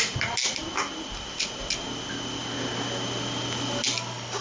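Sharp clicks and snaps of an Atlas HO snap switch being thrown: the switch controller's lever pushed down and the switch machine snapping the points across. A cluster of clicks comes in the first two seconds, the loudest about half a second in, and one more about four seconds in.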